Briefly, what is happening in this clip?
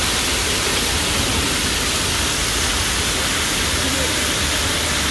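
Water cascading down a stone-wall fountain, an even, continuous rushing splash.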